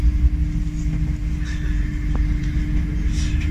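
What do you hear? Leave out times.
Low rumble and a steady hum inside a GWR Class 800 IET carriage.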